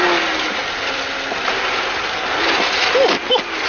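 Rally car engine and tyre noise on a snowy road, heard inside the cabin as the car slows for a corner. A steady engine note fades about half a second in as the driver lifts off. Near the end come a few brief, sharp changes in pitch.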